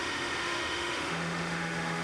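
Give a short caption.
Heavy wrecker's engine running steadily as it lifts an overturned tanker truck upright.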